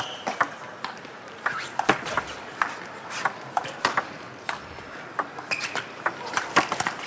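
Table tennis rally: the celluloid ball clicking off the rackets and the table in an irregular run of sharp ticks, with a few short high squeaks.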